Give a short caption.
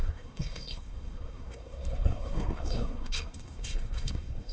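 Birds chirping in many short, high calls scattered throughout, over a low, uneven rumble.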